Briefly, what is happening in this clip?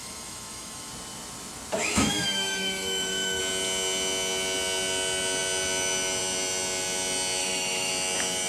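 Electric power trim pump on a MerCruiser Bravo outdrive running in three goes as it moves the drive on its new trim cylinders.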